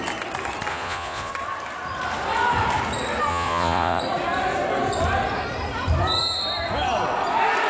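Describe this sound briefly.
Basketball game in a school gymnasium: the ball bouncing on the hardwood court and sneakers squeaking, over steady crowd chatter that echoes in the hall.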